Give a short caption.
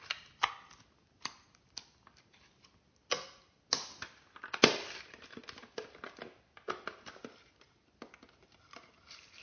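Slime being stretched, squeezed and peeled out of a plastic tub by hand: sticky crackling and popping.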